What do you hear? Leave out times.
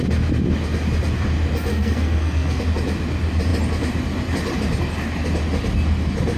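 Freight train of loaded flatcars rolling past on the track, its wheels clacking in an uneven rhythm over a steady low hum.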